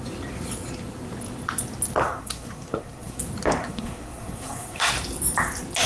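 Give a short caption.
A spoon mixing curd rice in a glass bowl.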